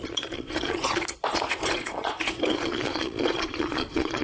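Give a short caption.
A person eating close to the microphone: continual chewing and crunching, made up of a dense run of short clicks and smacks.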